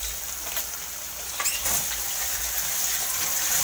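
Fish simmering in broth in a frying pan on a gas stove: a steady bubbling hiss with a few small pops.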